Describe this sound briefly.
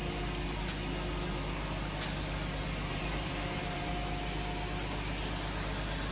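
Heavy truck's diesel engine running steadily at a constant speed.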